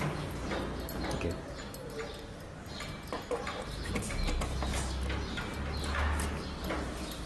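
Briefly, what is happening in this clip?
Scattered small clicks and knocks of a charger's barrel plug being fitted into the charging socket on an e-bike's frame battery, over a low handling rumble.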